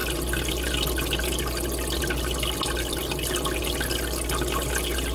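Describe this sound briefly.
Aquarium air bubbler: a steady stream of bubbles rising and breaking at the water surface, over a low steady hum.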